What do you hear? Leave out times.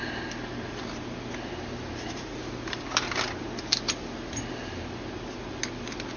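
Scattered light clicks and taps of hand tools and 3D-printed plastic hand parts being handled.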